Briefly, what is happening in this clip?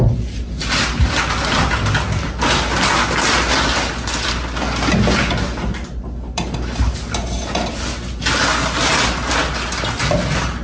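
A ladle scooping chicken and vegetable broth in a stainless steel stockpot to serve it into a bowl, the liquid splashing and sloshing in repeated bursts.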